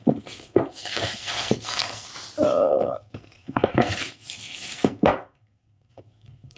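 A handbag and its detachable strap being handled: rustling with sharp clicks of the strap's metal clip hardware as it is fitted, and a brief hum about two and a half seconds in.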